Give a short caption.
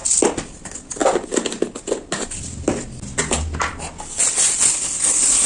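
Plastic bags crinkling and rustling as dried spices are poured from them into plastic jars, mixed with knocks and clicks of the jars and lids being handled.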